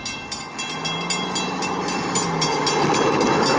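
Railroad grade-crossing warning bell ringing in a fast, even rhythm of about four strokes a second, the sign that the crossing signals have activated for an approaching train. A low hum and rising noise build underneath toward the end.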